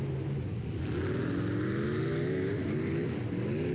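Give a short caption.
Loud demolition derby car engines, a steady low drone with engines repeatedly revving up and down over it.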